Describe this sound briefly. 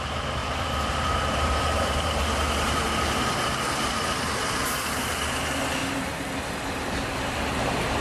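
LDH diesel-hydraulic locomotive pulling a passenger train away from a station.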